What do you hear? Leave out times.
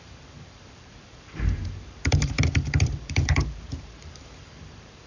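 Fast typing in a speed test.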